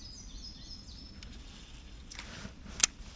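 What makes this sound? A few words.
lake ambience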